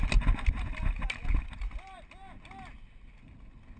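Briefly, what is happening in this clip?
A paintball player running across grass, with footsteps and gear rattling close to a head-mounted camera and many sharp clicks and knocks.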